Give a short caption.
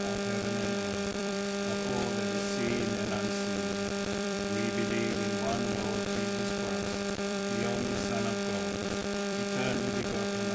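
Steady electrical hum with a pitched buzz and a stack of overtones running through the microphone feed, with a man's low voice speaking faintly underneath it.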